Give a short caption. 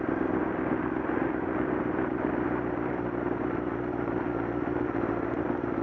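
Motorcycle engine running at a steady pace on a gravel road, with loose stones crackling and clattering under the tyres.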